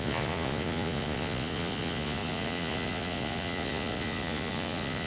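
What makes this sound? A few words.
welding machine engine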